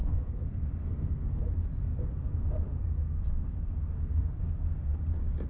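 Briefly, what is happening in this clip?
Steady low rumble of a car driving slowly.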